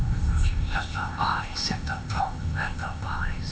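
Soft whispered speech in short, breathy syllables over a low steady hum.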